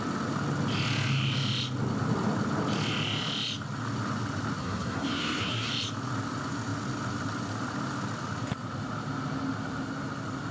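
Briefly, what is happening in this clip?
A motor-driven bench wheel spins with a steady hum.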